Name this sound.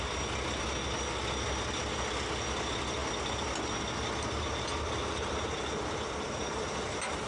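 horn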